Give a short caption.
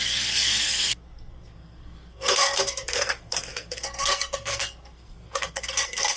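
Sponge scrubbing a stainless-steel sink.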